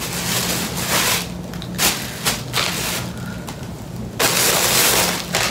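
Rustling from handling pieces of cloth, in several short spells, the longest and loudest near the end.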